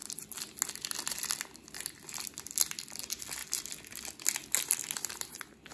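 Clear plastic wrapping crinkling and crackling as it is peeled off a sealed ball bearing by hand, in quick irregular crackles.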